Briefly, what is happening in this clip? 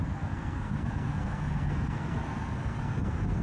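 Wind buffeting the microphone: a loud, uneven low rumble that rises and falls.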